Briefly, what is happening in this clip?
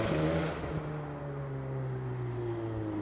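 Stage 2 tuned Seat Leon Cupra ST's turbocharged 2.0-litre four-cylinder, fitted with a larger TTH 650 turbo, accelerating hard: the engine note climbs in pitch, eases off and settles.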